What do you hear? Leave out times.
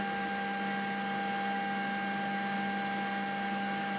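End mill on a home-built CNC milling machine cutting a pocket in steel: steady spindle and cutting noise.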